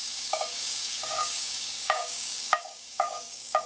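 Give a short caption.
Butter sizzling as it melts in a hot cast-iron skillet.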